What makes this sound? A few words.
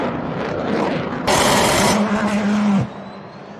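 jet aircraft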